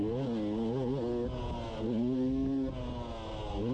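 Yamaha YZ250 two-stroke dirt bike engine under hard riding, revving up and down with the throttle. The pitch rises and falls several times and climbs sharply near the end.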